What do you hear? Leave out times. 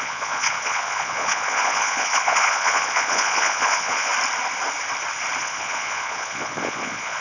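Swimming-pool water heard from under the surface: a steady hiss and gurgle with many small clicks, plus the splashing of a swimmer's front crawl arm strokes and kicks as she swims past.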